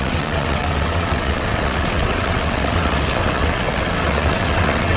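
Steady low rumble of a Mercedes-Benz Actros truck's diesel engine as it creeps past in slow traffic, mixed with the even noise of cars on a wet street.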